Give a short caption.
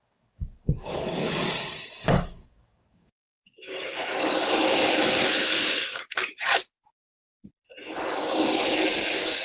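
A steel kitchen knife slicing again and again through packed, crunchy kinetic sand.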